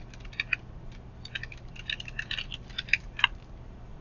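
Computer keyboard being typed on: quick, irregular keystrokes, with two louder key presses about three seconds in.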